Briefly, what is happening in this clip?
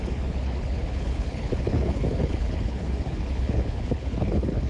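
Steady wind buffeting and road rumble heard from a moving vehicle, with several short hissing swishes of traffic passing on a wet road.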